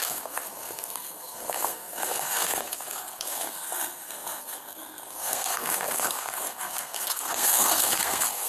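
Clothing rustling and fabric brushing close against a body-worn camera's microphone during a pat-down search, with scattered light clicks. The rustling grows loudest near the end.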